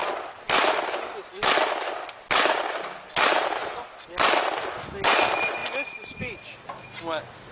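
M1 Garand rifle firing blanks in semi-automatic: seven sharp reports roughly a second apart, each trailing off in a short echo. After the last shot, about five seconds in, a high ringing ping lasting about a second: the empty en bloc clip ejecting.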